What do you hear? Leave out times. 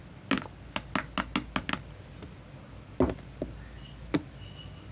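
Plastic clicks and taps of a small container being worked open by hand: scattered soft clicks.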